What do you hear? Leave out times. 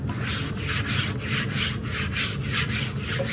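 A steel flat-top grill being scraped and scrubbed.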